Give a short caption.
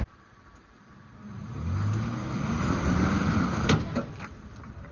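Toyota 4Runner's engine running steadily under load as the truck crawls up a rocky ledge.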